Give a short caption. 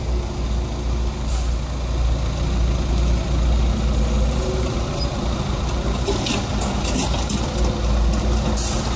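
Diesel engines of a tracked excavator and a dump truck running steadily with a deep rumble.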